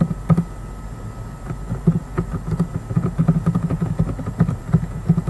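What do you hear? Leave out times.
Typing on a computer keyboard: quick runs of keystrokes with brief pauses between them, over a faint steady electrical hum.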